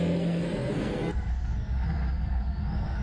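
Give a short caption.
Diesel engines of racing semi-trucks running hard around the oval, with high turbo whistles that rise and fall as the drivers work the throttle.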